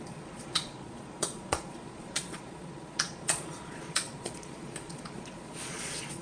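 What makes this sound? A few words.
clicks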